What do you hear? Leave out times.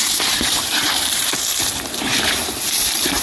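Garden hose spraying water onto a young rhino lying in mud: a steady hiss of spray with splashing and patter on its hide and the wet ground, and scattered sharp clicks.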